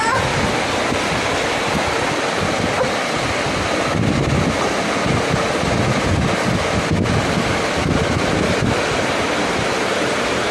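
A baby fussing with short, whimpering cries near the start, over a steady hiss; soft low knocks and rustles follow from about three and a half seconds in.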